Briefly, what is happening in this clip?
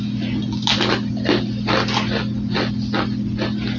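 Two people biting into and chewing dry, crisp round tea biscuits.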